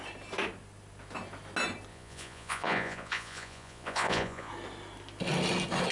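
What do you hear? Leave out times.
Steel pieces and hand tools clinking, knocking and scraping on a workbench: irregular clusters of sharp metallic clinks.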